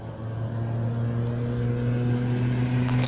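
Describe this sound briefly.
A steady low machine hum, like a distant engine, growing slightly louder.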